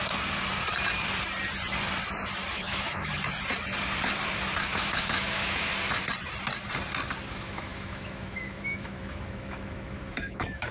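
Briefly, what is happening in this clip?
Thin wooden louvre slats clacking against each other and against the notched frame rail as they are set in by hand.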